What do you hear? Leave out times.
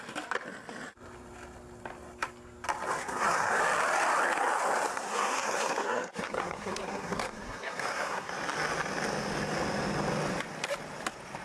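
Skateboard wheels rolling over rough concrete, with sharp clacks as the board pops and lands and long scraping grinds along a concrete ledge. Abrupt cuts between takes.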